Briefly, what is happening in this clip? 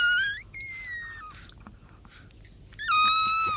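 Newborn Chihuahua puppies squealing as their mother licks them clean.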